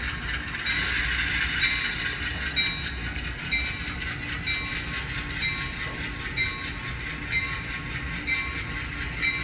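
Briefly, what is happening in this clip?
Sound-equipped HO scale Atlas Gold ALCO RS3 model diesel running under power.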